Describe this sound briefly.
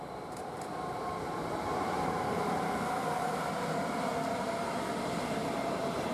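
A freight train hauled by two electric locomotives, a Siemens Vectron and a Class 189, passing close with enclosed car-carrier wagons.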